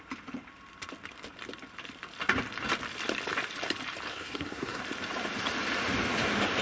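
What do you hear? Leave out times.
Broken stone tipping out of a site dumper's raised skip onto a rubble heap.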